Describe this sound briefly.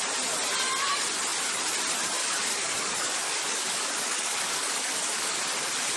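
Steady rushing of flowing water, like a waterfall or fast stream, an even, unbroken hiss.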